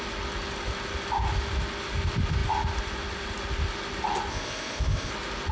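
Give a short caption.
Irregular low thumps and rumbles, as of a phone microphone being handled, over a faint steady hum.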